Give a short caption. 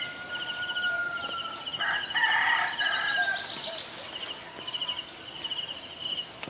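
A steady evening chorus of insects, crickets among them, with an evenly pulsing chirp.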